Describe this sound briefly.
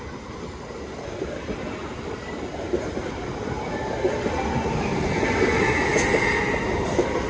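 Train running on rails, rumbling and swelling in loudness with bursts of high wheel squeal.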